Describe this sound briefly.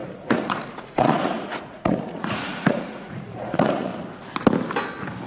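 Padel balls being hit with rackets and bouncing on the court.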